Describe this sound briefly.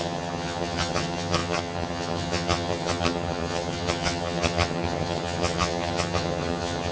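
Loaded bogie flat container wagons of a long metre-gauge freight train rolling past close by. The wheels give a steady, continuous clickety-clack over the rail joints.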